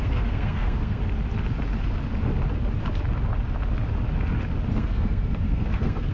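Wind buffeting an action camera's microphone on a mountain bike ride over a dirt trail, with a steady rumble of tyres on loose ground and scattered clicks and knocks.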